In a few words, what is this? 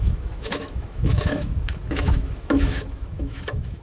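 drawknife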